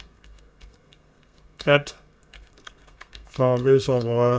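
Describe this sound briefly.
Typing on a computer keyboard: a run of irregular keystroke clicks as an email address is retyped.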